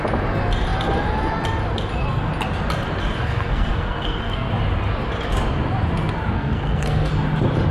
Vereinigtes Königreich, Brighton - Brighton, pier, game tent
Inside a tent construction with several different coin game machines. The sound of game machines - fun for money.
international city scapes - topographic field recordings and social ambiences